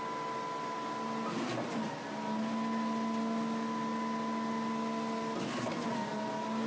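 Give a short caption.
A concrete pump's engine running steadily under load.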